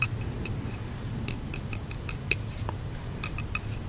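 Knitting needles clicking together as stitches are worked: a faint, irregular run of light clicks, about three or four a second.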